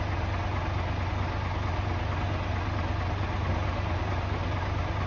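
Fire engine's engine running steadily at the scene, a constant low hum under an even hiss.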